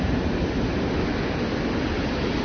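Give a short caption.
Freight train of loaded open coal wagons rolling past.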